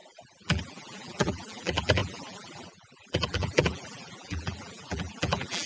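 Computer keyboard keys being typed, with quick clicks in several short, uneven bursts separated by pauses.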